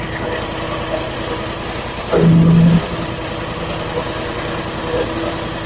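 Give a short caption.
Engine of a FLAND FL45 mini articulating wheel loader running steadily.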